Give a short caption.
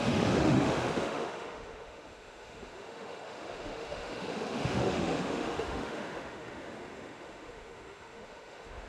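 Small sea waves washing in over a pebble and rock shore, swelling and ebbing.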